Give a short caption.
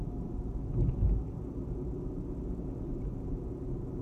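Car driving on a city road, heard from inside the cabin: a steady low rumble of engine and tyre noise.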